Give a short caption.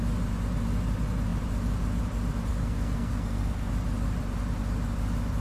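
Cammed Ford F-150 SVT Lightning's supercharged 5.4-litre V8 idling steadily through its aftermarket exhaust, still cold, shortly after a cold start.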